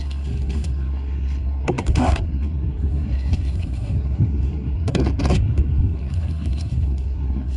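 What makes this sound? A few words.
digging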